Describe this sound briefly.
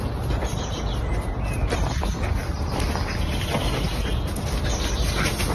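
Outdoor woodland ambience: a low steady rumble.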